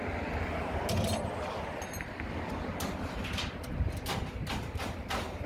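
Metal hooks and ratchet buckles of cargo tie-down straps clanking and clicking several times as the straps are handled at a car-hauler trailer's strap box, the loudest knock about a second in, over a steady low rumble.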